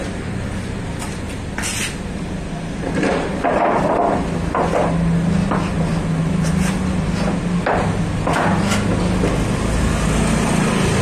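Wooden fence planks knocking and clattering against each other as they are set down and stacked, a cluster of the loudest knocks about three and a half seconds in and a few more later. A low steady hum runs underneath.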